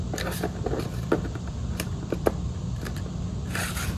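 Cardstock being handled as a folded paper hinge is lined up and pressed onto a card: a few light, scattered taps and rustles over a low steady hum, with a brief rustle near the end.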